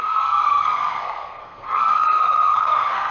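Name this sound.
wailing tone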